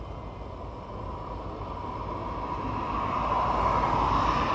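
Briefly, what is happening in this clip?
A vehicle passing close by.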